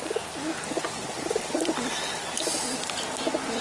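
Rock pigeons cooing in repeated low phrases, typical of males courting, with a few sharp ticks over the top.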